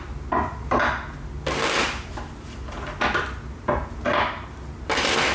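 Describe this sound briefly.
Deck of tarot cards being shuffled by hand.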